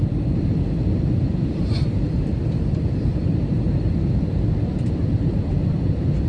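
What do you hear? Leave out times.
Steady engine and airflow noise inside the passenger cabin of an Airbus A321 on its landing approach, mostly low in pitch, with a faint high whine running over it.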